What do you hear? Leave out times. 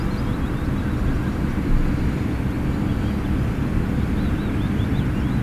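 Radio-controlled model airplane's engine droning steadily as the plane flies overhead.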